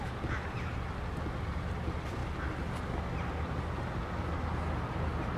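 City street ambience: a steady low rumble of traffic, with a few faint short chirps and light clicks over it.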